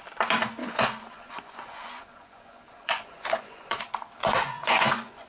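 Card stock and a plastic craft paper punch handled on a table: light taps and clicks as the card pouch is slid into the punch. Near the end, sharper, louder clicks as the three-way punch is pressed down, cutting an oval notch through the card.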